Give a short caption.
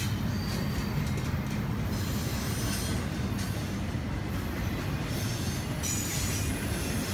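Double-stack intermodal freight train's container well cars rolling past: a steady low rumble of steel wheels on rail, with thin high-pitched wheel squeals that come and go.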